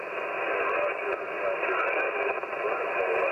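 Receiver static from a Yaesu FT-710 transceiver's speaker on the 20-metre band in single-sideband mode: a steady, thin hiss squeezed into a narrow voice-width passband as the VFO is tuned off a station, with faint garbled voice fragments in the noise.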